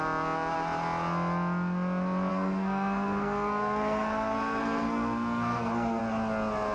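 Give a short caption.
Toyota Starlet EP91 race car's 1.3-litre 4E-FE four-cylinder engine at racing revs, heard from inside the stripped, roll-caged cabin.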